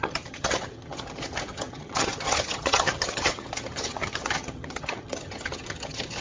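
Plastic microwave steam bag of Brussels sprouts crinkling and rustling as it is opened and tipped, with a sharp crackle at the start and many light clicks throughout.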